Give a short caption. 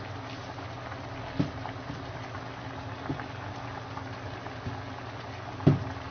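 Balbacua broth boiling in a stainless steel pot on a stove, bubbling steadily over a constant low hum. A few dull knocks come through.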